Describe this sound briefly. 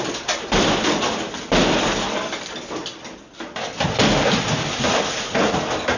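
Demolition debris being torn down from a ceiling and falling: a run of loud, irregular crashes and clatters, about seven hard impacts with rattling rubble in between.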